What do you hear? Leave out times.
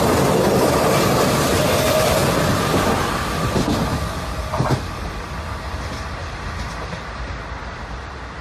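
Seoul Metro electric multiple-unit train running past and moving away.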